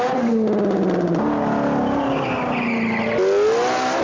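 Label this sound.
engine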